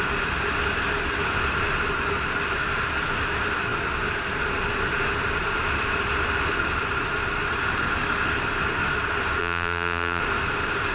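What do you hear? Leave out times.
Motorcycle cruising at steady speed: the engine drones at a constant pitch under a steady rush of wind buffeting the helmet-mounted camera's microphone.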